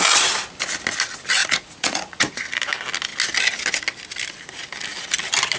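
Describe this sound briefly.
Stiff plastic blister packaging being torn open and pulled off a diecast toy car.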